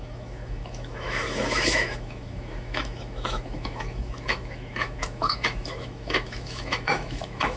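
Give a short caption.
Close-up eating sounds: chewing bean sprout rice.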